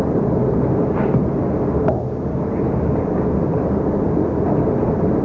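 Steady, loud rumbling noise, like a machine running, with a couple of light clicks about a half and one and a half seconds in; it cuts off suddenly near the end.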